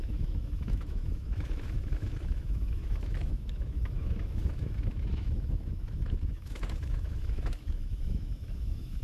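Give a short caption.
Mountain bike riding fast down a dry dirt trail: a steady low rumble of tyres on dirt and air rushing past, with sharp clicks and rattles from the bike now and then as it goes over bumps.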